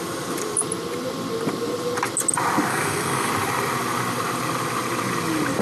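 A few sharp plastic clicks, then water from a garden hose running steadily into a plastic water jug from about two and a half seconds in.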